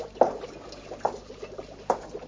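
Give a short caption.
Kitchen sounds: a pot of water bubbling, with scattered clinks and knocks of utensils and crockery.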